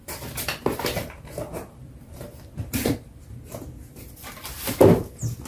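Cardboard box and paper leaflet being handled: rustling and scraping, with a louder thump about four and a half seconds in as the box is set down.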